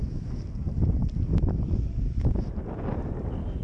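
Wind buffeting the camera microphone on an open chairlift in a snowstorm: a steady low rumble, with a few brief clicks in the middle.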